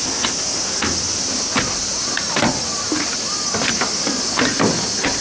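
Footsteps knocking on the wooden planks of a playground walkway: irregular sharp knocks, about nine in all, over a steady high buzz of insects.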